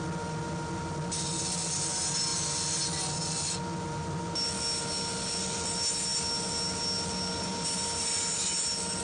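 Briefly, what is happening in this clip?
Bandsaw running with a steady hum while its blade cuts through rotten spalted maple. The hiss of cutting starts and stops several times.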